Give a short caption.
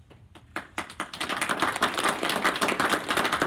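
Audience applauding.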